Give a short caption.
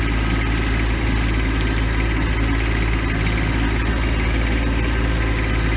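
Tractor engine running steadily at an even pitch, heard close up from the operator's seat.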